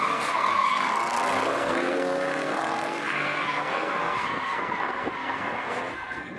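Two BMW drift cars sliding in tandem, their tyres squealing steadily under heavy wheelspin while the engines rev hard, their pitch climbing about two seconds in.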